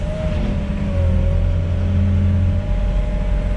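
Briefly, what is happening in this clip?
Volvo EWR150E wheeled excavator's diesel engine and hydraulics working through a digging-and-loading cycle: a steady whine over a low rumble.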